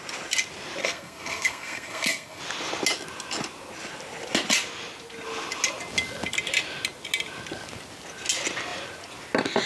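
Metal tongs clicking and scraping against a large stockpot as corn husks and steamed tamales are lifted out, in irregular sharp clicks over a steady hiss from the boiling pot.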